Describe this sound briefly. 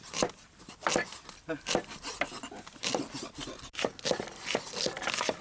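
Knife chopping raw beef on a round wooden chopping block.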